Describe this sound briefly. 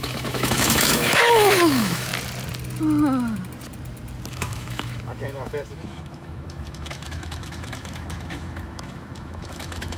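Mountain bike clattering down concrete stairs, with rapid ticks and rattles.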